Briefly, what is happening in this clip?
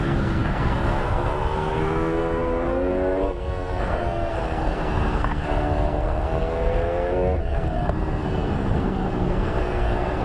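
IMR GP20 pit bike engine heard from on board, revving up and dropping back again and again as the bike accelerates, shifts and slows through the corners, with wind rush on the microphone.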